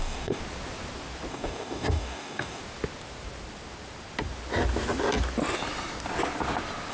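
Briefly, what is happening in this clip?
Irregular light clicks and short rustling handling noises.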